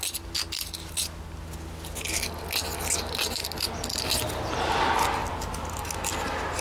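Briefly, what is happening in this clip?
Sandpaper rubbing on the copper contacts inside a Bosch starter-motor solenoid cap to clean them.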